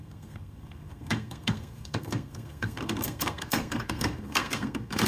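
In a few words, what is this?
cordless drill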